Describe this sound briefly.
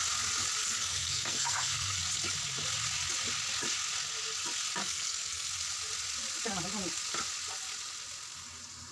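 Masala-coated chicken pieces sizzling in hot oil in a nonstick kadai, stirred with a spatula that scrapes and clicks against the pan.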